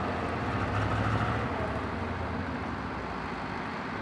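Off-road trial truck's diesel engine running under load as the truck crawls slowly over rocks, easing off a little.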